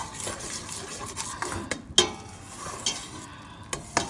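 A spoon stirring and scraping diced onions, bell peppers and celery sautéing in melted butter in a stainless steel pot, with a light sizzle underneath. A few sharp knocks of the spoon against the pot, the loudest about two seconds in.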